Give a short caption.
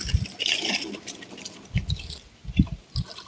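Agri-Fab push lawn sweeper rolling over the lawn: light crackling and rattling with irregular low thumps.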